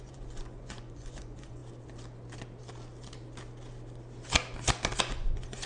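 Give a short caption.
A deck of tarot cards being shuffled and handled: a run of light card flicks and riffles.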